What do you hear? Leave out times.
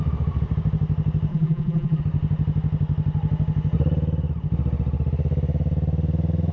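Motorcycle engine and exhaust while riding: the engine holds a steady note.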